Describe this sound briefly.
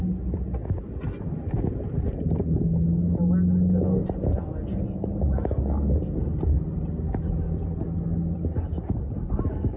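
Car-cabin hum with a steady low drone, overlaid by frequent small knocks and rustles from a hand-held phone microphone being handled, and faint muffled voices.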